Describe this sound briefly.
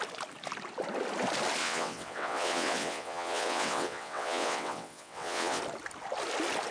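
A canoe being paddled along a shallow creek.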